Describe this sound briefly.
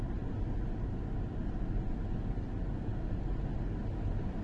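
A car driving slowly on a wet road, heard from inside the cabin: a steady low rumble of engine and tyres.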